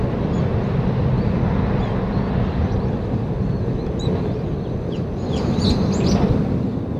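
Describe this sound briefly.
Small songbirds chirping now and then.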